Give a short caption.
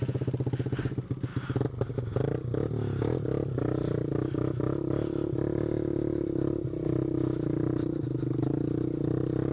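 Kawasaki KLX110 pit bike's small single-cylinder four-stroke engine running as the bike is ridden.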